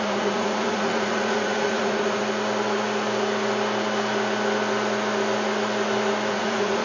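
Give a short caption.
Electric motor of a table-saw tenon cutter running unloaded.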